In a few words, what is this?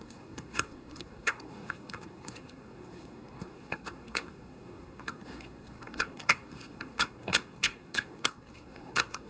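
slime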